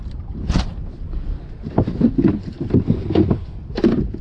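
Irregular knocks and clatter of gear being handled on a wooden boat deck, with one sharp click under a second in and a denser run of knocks over the last half.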